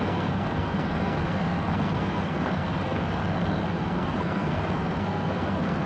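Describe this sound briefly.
Helicopter in flight, heard from inside the cabin: a loud, steady drone of engine and rotor with a thin, steady high whine over it.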